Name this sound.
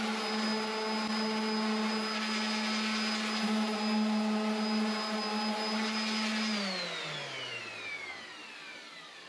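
orbital sander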